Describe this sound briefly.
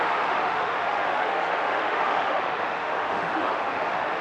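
Steady noise of a large football stadium crowd: thousands of voices in the stands blending into an even hubbub, with faint shouts standing out here and there.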